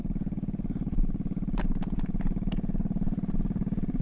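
Road bike rolling fast over a rough, stony dirt road, heard through the on-bike camera: a steady rumble and rattle, with a few sharp clicks about two seconds in.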